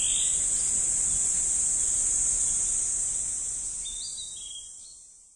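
Steady, high-pitched chorus of summer insects with a few short bird chirps near the start and again about four seconds in, the whole ambience fading out over the last two seconds.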